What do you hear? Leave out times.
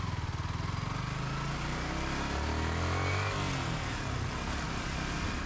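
Yamaha R15 V3's single-cylinder engine running while the motorcycle is ridden, with an even rush of wind and road noise.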